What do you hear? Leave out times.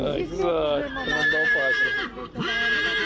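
A horse whinnying: one long, high call in two parts.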